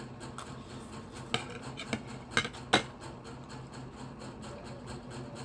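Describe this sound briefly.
Mealtime sounds at a table.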